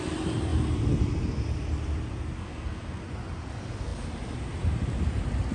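Cars driving through a street intersection: a low rumble of engines and tyres that swells about half a second in and again near the end.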